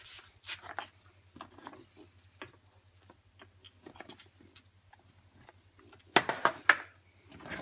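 A plastic hand air pump and its hose being picked up and handled: irregular clicks and knocks, with two loud knocks about six seconds in. A rustle lasting about a second follows.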